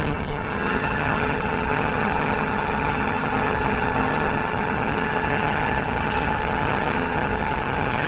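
1999 SkyTrak 10054 telehandler's diesel engine running steadily while its boom is raised. A beeper sounds in short repeated tones starting near the end.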